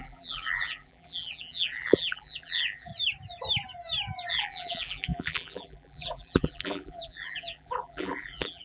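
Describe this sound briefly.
Baby chicks peeping constantly.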